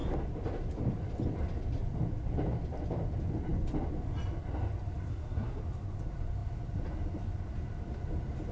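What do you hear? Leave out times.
JR West Thunderbird limited express electric train running at speed, heard from inside a passenger car.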